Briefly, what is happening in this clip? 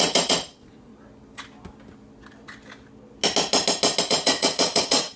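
Spoon clinking and knocking against the bowl while scooping avocado into it, in three bursts of quick strikes.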